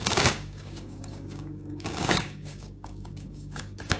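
A deck of oracle cards being shuffled by hand: a short burst of shuffling near the start and another about two seconds in, with light card ticks between.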